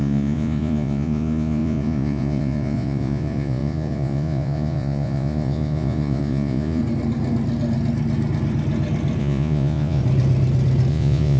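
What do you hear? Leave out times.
1978 GMC Caballero's 400 small-block V8 idling steadily through dual Magnaflow exhausts while it warms up after a cold start.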